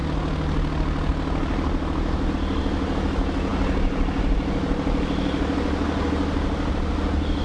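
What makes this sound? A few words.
drone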